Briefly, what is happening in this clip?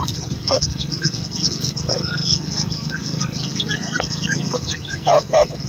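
Young francolin (Dakhni teetar) chicks give soft, scattered chirps and short downslurred peeps as they forage.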